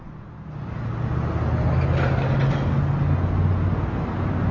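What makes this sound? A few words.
traffic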